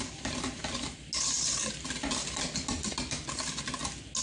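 Wire whisk beating wet pumpkin purée and sugar in a stainless steel bowl, its wires ticking and scraping against the metal in quick, irregular strokes.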